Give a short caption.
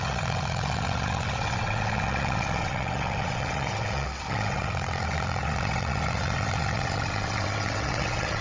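Diesel tractor engine running.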